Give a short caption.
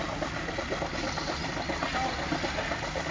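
Land Rover Defender's engine running while the vehicle sits in deep water.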